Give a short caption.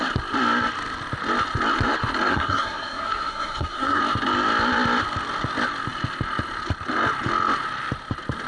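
Dirt bike engine revving up and easing off again and again as it rides a rough trail, with frequent knocks and clattering over bumps.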